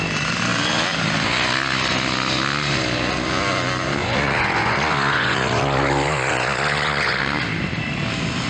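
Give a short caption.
Several motocross bike engines, among them a two-stroke Honda, revving hard as the bikes race past. The pitch climbs and drops again and again with each throttle change.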